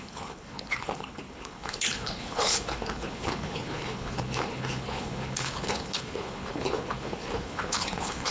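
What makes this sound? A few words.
eating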